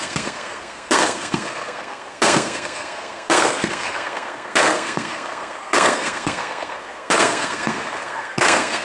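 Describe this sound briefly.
Aerial fireworks shells bursting overhead with sharp bangs, each fading off in an echo.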